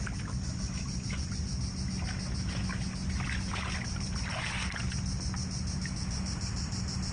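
Insects buzzing steadily in a high, rapidly pulsing chorus, with a few light splashes of shallow water from hands working in it in the middle of the stretch.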